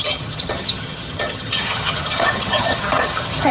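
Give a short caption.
Stir-frying in a wok.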